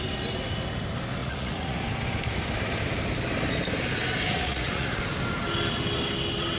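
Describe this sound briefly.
Steady low rumble of outdoor traffic, with short high-pitched tones now and then and indistinct voices in the background.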